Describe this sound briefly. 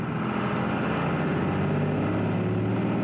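Dodge Ram's 24-valve 5.9 L Cummins inline-six turbodiesel pulling under a heavy trailer load, heard from inside the cab.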